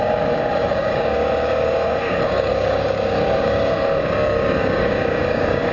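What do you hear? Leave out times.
Yamaha Super Tenere's parallel-twin engine running at a steady cruise, with wind rush and tyres crunching over a gravel road.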